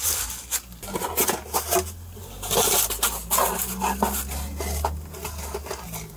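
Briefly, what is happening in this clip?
Takeout food packaging being handled and opened: scattered clicks, scrapes and rustles.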